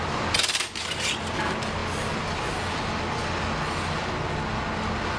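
Steady background rumble with a low hum, like road traffic. About half a second in, a brief metallic rattle as thin metal skewers are handled.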